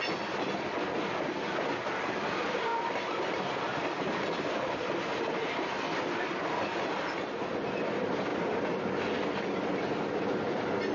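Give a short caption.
Covered hopper cars of a freight grain train rolling past close by: a steady rumble of wheels on rail with a clickety-clack over the rail joints.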